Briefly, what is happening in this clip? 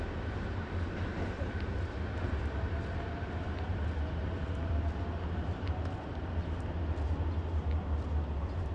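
A train running past on the tracks: a steady rumble of wheels on rail.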